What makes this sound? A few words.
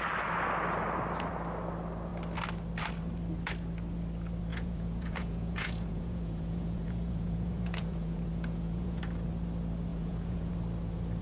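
rifle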